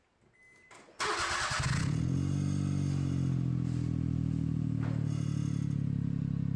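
Daihatsu Atrai's three-cylinder kei engine starting through a loud aftermarket muffler: a brief burst of starter cranking about a second in, then the engine catches and settles into a steady idle. The sound echoes in the enclosed paint booth.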